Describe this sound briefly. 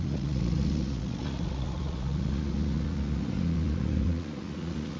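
Several high-performance sports car engines revving and accelerating hard, the engine note repeatedly climbing and dropping as they shift gears.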